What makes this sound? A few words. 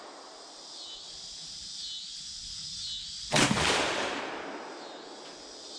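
shotgun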